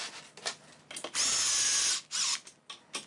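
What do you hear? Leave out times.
Cordless drill-driver driving confirmat screws into 18 mm chipboard panels in several short runs, its whine rising and falling as each screw goes in. Short knocks and clatter of the panels being handled come between the runs.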